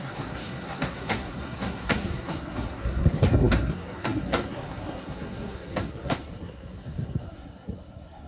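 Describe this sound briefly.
Keisei commuter train passing close by on the main line, its wheels clacking over rail joints in a steady run of clicks over a continuous rumble.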